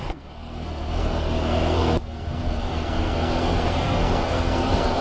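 Motorcycle engine running hard under load, pulling up a steep hill road. The sound breaks off abruptly twice, about a third of a second and two seconds in.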